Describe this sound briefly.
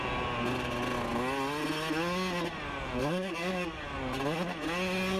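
Kawasaki KX125 two-stroke dirt bike engine revving hard and backing off, over and over: the pitch climbs.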